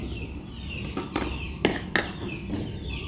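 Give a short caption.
A metal spoon and fork clicking against a glass mixing bowl a few times as flour is tipped and spooned in. Behind it a bird keeps chirping, short falling chirps repeated throughout.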